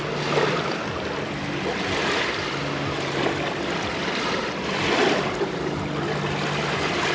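Sea waves washing onto the beach, swelling louder a few times, under a faint steady low engine hum.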